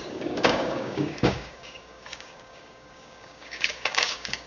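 Metal cutlery rattling in an open kitchen drawer as a knife is taken out, with a dull thud about one and a half seconds in. A few light clicks near the end.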